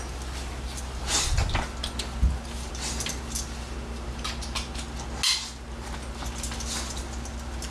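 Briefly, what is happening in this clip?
Intermittent metal jingling and clicking from a dog's collar tags and leash clasp as the leash is clipped on and the dog moves, with a few light knocks in between.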